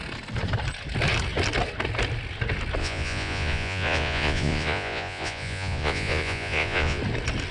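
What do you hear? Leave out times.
Wind buffeting the microphone as a cross-country mountain bike rides fast over a dirt and gravel trail, with tyres crunching on loose ground and the bike rattling over bumps.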